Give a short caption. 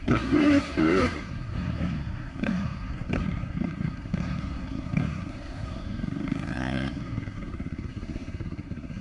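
Dirt bike engine heard from the rider's helmet, revving up and down as the rider works the throttle.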